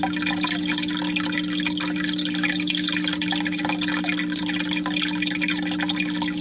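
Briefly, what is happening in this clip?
Aquarium filter outflow splashing and trickling steadily into the tank water, with a steady low hum underneath.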